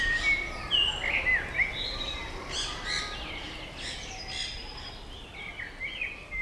local and exotic birds vocalisations, just behind the zoological gardens fence
14 May 2011, 11:45